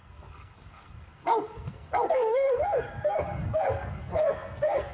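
Dog barking in a run of high, yelping barks starting about one and a half seconds in, one of them drawn out and wavering like a whine.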